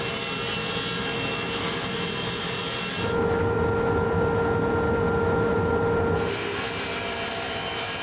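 Power saws cutting plywood: a table saw, then a Ridgid sliding miter saw, running steadily. The sound changes about three seconds in to a duller tone with a steady hum, and turns brighter again about three seconds later.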